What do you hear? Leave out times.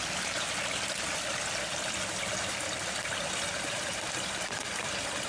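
Small woodland creek trickling over rocks, a steady running-water sound.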